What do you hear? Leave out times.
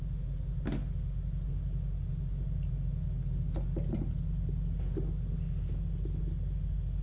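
A steady low machine hum, with a few short clicks and taps of carburetor parts being handled and pulled free.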